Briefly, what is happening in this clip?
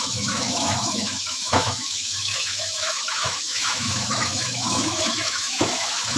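Flour-dusted red snapper heads frying in hot oil in a wok: a steady sizzle with scattered sharp pops and crackles.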